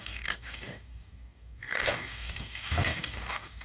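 A page of a hardcover picture book being turned by hand. Faint paper handling, then louder rustling and crackling of the page from about halfway through, with two sharper crackles.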